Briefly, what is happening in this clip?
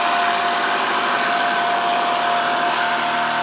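Electric sheep-shearing machine running steadily, a motor buzz with a steady whine.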